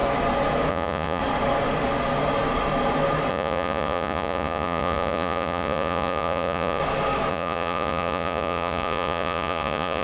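Old ballcock fill valve refilling a toilet tank after a flush: a steady rush of water with a held whistling tone, fading out near the end as the float, its arm bent down, closes the valve below the overflow tube.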